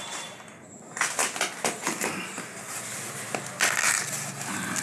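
Foam-sheet and packing-tape wrapping being pulled and torn off a parcel by hand: crackling and crinkling from about a second in, with a louder tear about four seconds in.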